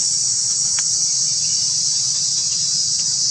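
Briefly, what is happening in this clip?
Steady, high-pitched insect chorus droning without a break.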